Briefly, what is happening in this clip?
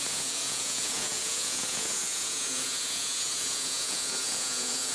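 DeWalt angle grinder with a thin cut-off wheel cutting through 18-gauge sheet steel, running loud and continuously, its pitch wavering up and down as the wheel works through the cut.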